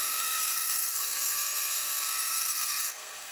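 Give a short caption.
Angle grinder running and cutting into a pushchair's metal tube frame: a steady high motor whine over harsh grinding noise. It eases off briefly a few times.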